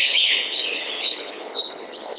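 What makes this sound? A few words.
bird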